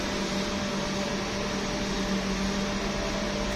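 Steady electrical hum with an even, fan-like whir that holds unchanged throughout.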